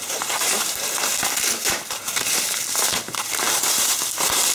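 Bubble wrap being pulled off and handled: irregular crinkling of the plastic with sharp, uneven crackles.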